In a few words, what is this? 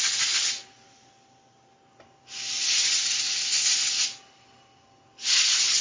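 air blow gun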